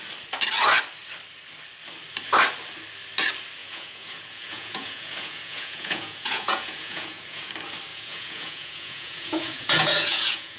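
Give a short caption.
Chopped vegetables frying in a kadai with a steady sizzle while a spatula stirs them. The spatula scrapes and knocks against the pan in short sharp strokes.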